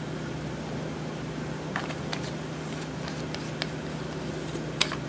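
Clear slime being mixed with eyeshadow, giving a handful of short, sharp clicks and pops between about two and five seconds in, the loudest one near the end, over a steady low hum.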